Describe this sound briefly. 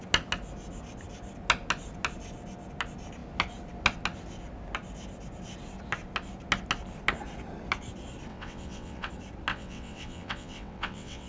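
Chalk writing on a chalkboard: a quiet, irregular run of sharp taps and short scratches as words are written.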